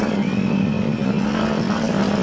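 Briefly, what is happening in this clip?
Small motorcycle engine running at a steady, moderate speed, heard from on the bike while riding a rough path, over a rough noisy background.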